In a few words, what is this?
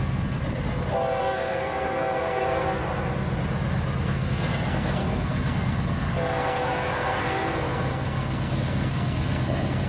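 train horn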